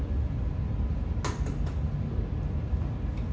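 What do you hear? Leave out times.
Eggs being cracked on the rim of a metal ramen pot: a few short, sharp taps and clicks.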